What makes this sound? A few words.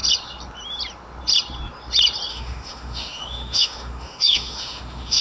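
birds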